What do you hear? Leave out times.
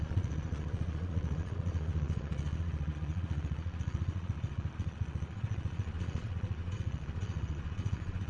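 Forestwest 26-inch sawmill's 15 hp petrol engine running steadily under load while its bandsaw blade, which is not the sharpest, cuts a 14-inch slab from a poplar log. The engine does not bog down through the cut.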